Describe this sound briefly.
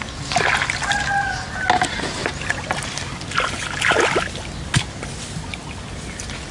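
Bamboo poles being handled and lashed together with rope: scattered knocks and clicks of bamboo.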